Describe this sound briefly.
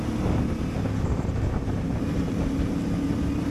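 CFMOTO 450MT's 449 cc parallel-twin engine running while riding, its pitch rising and falling gently with the throttle.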